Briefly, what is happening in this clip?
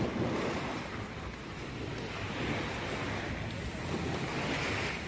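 Wind rushing over the microphone, mixed with the wash of small waves on the shore, in a steady noise that swells and eases.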